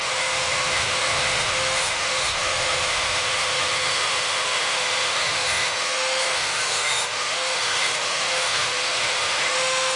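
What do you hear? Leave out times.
Handheld angle grinder running steadily with a high, even whine, its abrasive disc grinding across the flat of a steel knife blade to resurface it. The grinding noise stays steady, with brief small dips as the disc is moved over the blade.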